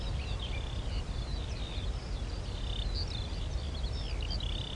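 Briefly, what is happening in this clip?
Many small birds chirping and twittering over a low, steady outdoor rumble.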